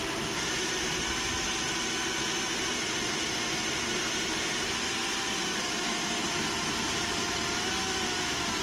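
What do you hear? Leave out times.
DeWalt FlexVolt 60V electric chainsaw, mounted in an Alaskan chainsaw mill, running steadily as its chain rips lengthwise through a log to cut a slab. Its motor whine wavers slightly up and down with the load.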